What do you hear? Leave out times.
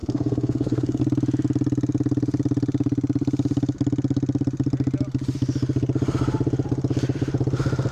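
Small single-cylinder dirt bike engine idling steadily, with a fast even putter.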